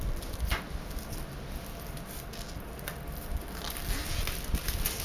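Clear plastic shrink wrap crinkling and crackling as it is handled and peeled off a cardboard box, the crackles growing denser in the last couple of seconds.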